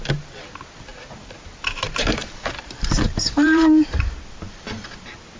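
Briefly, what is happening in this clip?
Crop-A-Dile metal hole punch snapping 3/16-inch holes through cardstock index cards.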